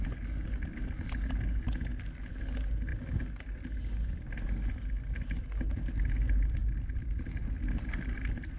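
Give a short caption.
Mountain bike rolling over a dirt forest trail, heard from a handlebar-mounted camera: a steady rumble of tyres and wind buffeting the microphone, broken by frequent short rattles and knocks as the bike goes over bumps.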